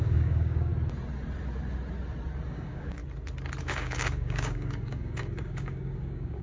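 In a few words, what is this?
snack wrapper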